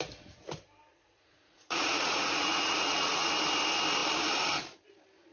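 Electric mini chopper blending plantain: a couple of knocks as the motor top is set on, then the motor runs steadily for about three seconds and winds down. Another knock near the end as the lid is lifted off.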